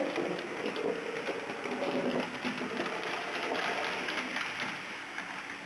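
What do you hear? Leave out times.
HO-scale model train, a small steam tank-locomotive model hauling covered goods wagons, running along the track: its motor and gears whir while the metal wheels click and rattle over the rails.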